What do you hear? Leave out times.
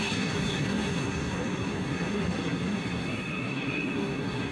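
Train rolling past with its wheels squealing in intermittent high, steady tones over a heavy rumble.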